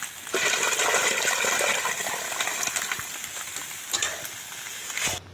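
Tilapia and broth poured from one cooking pot into another pot of boiling water over a wood fire: a splashing, hissing pour that is loudest in the first half, with a sharp metal clink about three and a half seconds in. The sound cuts off suddenly near the end.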